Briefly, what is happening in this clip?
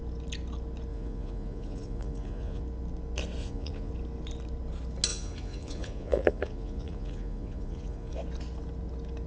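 A person chewing a mouthful of creamy seafood alfredo pasta with soft, wet mouth clicks.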